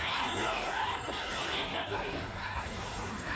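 A crowd of people talking over one another in the street, with several voices at once and no single clear speaker.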